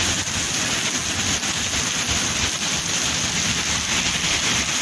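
Heavy rain pouring onto paved ground, a steady, dense hiss. It cuts off abruptly right at the end.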